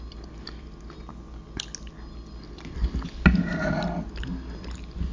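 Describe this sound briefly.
Close-miked chewing and mouth sounds of someone eating macaroni and cheese.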